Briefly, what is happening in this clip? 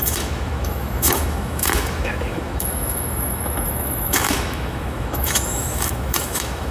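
TIG welder arcs on a steel helmet bail, with mild steel filler wire, while tacking it on: a scattering of sharp clicks and crackles.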